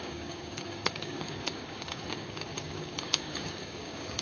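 Wood fire crackling under the cooking pots: scattered, irregular sharp pops and ticks over a faint steady hiss.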